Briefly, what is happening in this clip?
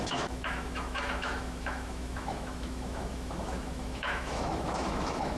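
Scattered light clicks and small metal knocks from hands turning an eccentric locking collar to seat it on the shaft of a NEMA 34 motor mount, over a steady low hum.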